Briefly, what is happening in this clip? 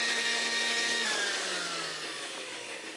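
Countertop blender running at full speed, loud and steady, puréeing until very smooth.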